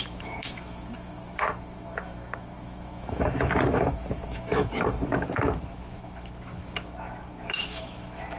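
Steel coin-ring folding dies and tools being handled and set in place: a few sharp metallic clicks, a stretch of knocking and rubbing in the middle, and one loud click near the end.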